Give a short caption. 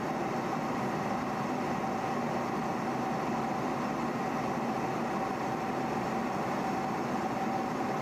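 Steady in-flight cabin noise of a Boeing 747-400: an even rush of engine and airflow noise with a steady hum running through it.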